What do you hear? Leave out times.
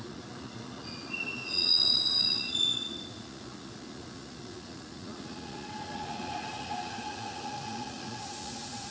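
Gwangju Metro Line 1 train pulling away from the platform.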